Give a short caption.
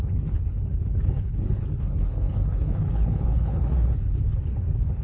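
Road noise inside a moving car: a steady, loud low rumble of engine and tyres.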